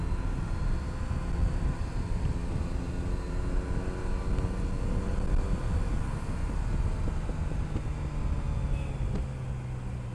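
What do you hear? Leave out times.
Superbike engine on its stock exhaust under way in traffic.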